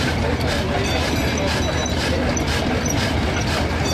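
Old stationary engine running and driving a flat belt over iron pulleys, giving a steady, rhythmic mechanical clatter.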